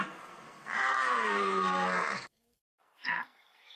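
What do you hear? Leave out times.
A run of different animal calls, one after another.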